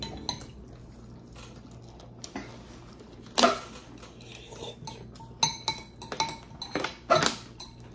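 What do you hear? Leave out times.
Repeated short clinks and knocks of a metal spoon against a ceramic bowl, with swallowing sounds while drinking water from a plastic bottle.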